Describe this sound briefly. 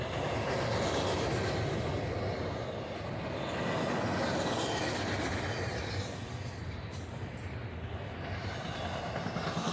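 Double-stack intermodal container train's well cars passing close by, with the steady noise of steel wheels running on the rails.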